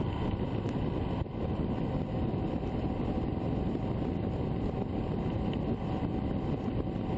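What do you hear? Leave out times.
Honda CB1300 Super Bol d'Or's inline-four engine running steadily at highway cruising speed, mixed with a dense rush of wind and road noise.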